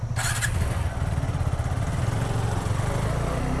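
Motorcycle engine pulling away from a standstill and accelerating, with a steady low drone that grows a little louder as the bike gathers speed.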